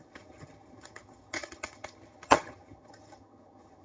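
Cardboard shipping box and its packing material being handled and pulled open: scattered crackles and clicks, a short cluster about one and a half seconds in and one sharp, loud snap about two and a half seconds in.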